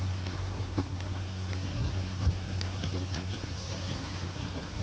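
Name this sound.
sheep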